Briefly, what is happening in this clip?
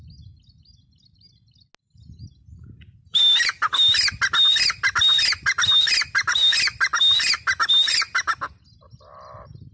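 Grey francolin calling: three bouts of a rapid run of repeated loud call notes.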